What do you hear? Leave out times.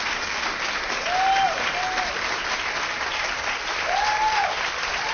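Audience applauding at length in a small room, with a few short cheers rising over the clapping.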